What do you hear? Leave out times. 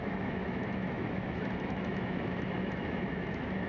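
JR East E4 Series Max Shinkansen running at speed through a long tunnel, heard from inside the passenger car: a loud, steady running noise with a constant low hum and a higher steady tone over it.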